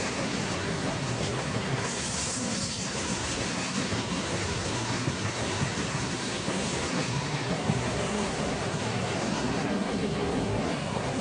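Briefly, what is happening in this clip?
Freight train's boxcars and autoracks rolling past close by: a steady rumble and clatter of steel wheels on rail, with faint high wheel squeals now and then.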